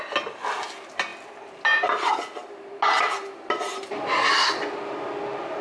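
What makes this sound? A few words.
spatula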